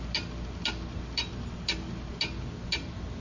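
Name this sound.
clock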